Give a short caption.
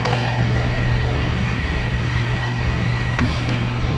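CAT Mitsubishi FBC18N electric forklift running as it drives and lowers its forks: a steady electric hum with a thin high whine.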